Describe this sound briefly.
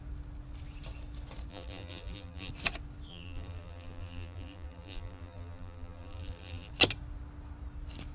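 Fillet knife cutting a bluefish on a plastic cutting board: quiet slicing with a few sharp taps of the blade against the board.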